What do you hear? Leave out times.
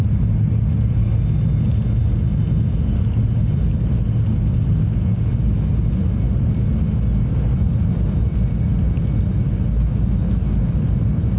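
Tohoku Shinkansen train running at speed: a steady low rumble with a faint, steady high whine over it.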